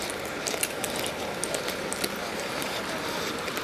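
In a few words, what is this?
whistle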